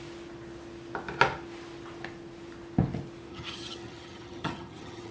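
Plastic jugs of soap batter being picked up and set down on a table: several light knocks and taps, the clearest about one and a half and three seconds in, over a faint steady hum.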